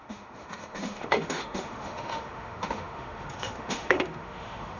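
Hot charcoal briquettes being picked off the lid of a cast-iron Dutch oven, with a handful of separate clinks and light knocks over a low hiss.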